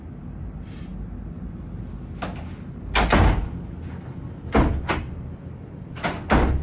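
A wooden room door with a lever handle being handled: latch clicks and a series of knocks and thuds, the loudest about three and a half seconds in.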